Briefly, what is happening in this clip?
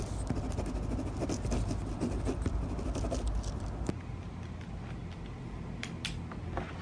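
Pen scratching on paper while writing in a planner, as a run of small scratchy ticks over a steady low rumble.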